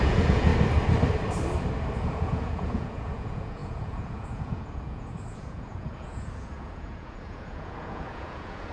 頭城鎮石城里, Yilan County - Train traveling through
Train traveling through, Beside the railway track, Very hot weather, Traffic Sound
Zoom H6+ Rode NT4